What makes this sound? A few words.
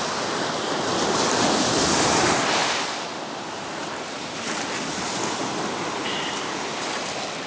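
surf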